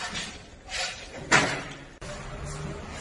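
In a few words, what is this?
skateboard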